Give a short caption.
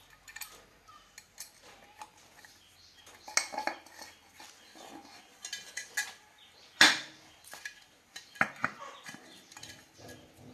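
A cloth rag rubbing and wiping over the rim and tyre of an electric bike's rear wheel, with an occasional sharp knock.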